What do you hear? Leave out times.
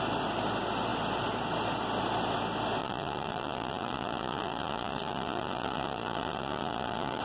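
Heavy diesel truck engine running steadily, powering the hydraulic grapple boom as it lifts a load of debris.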